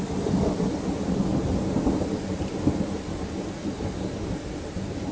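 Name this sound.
thunder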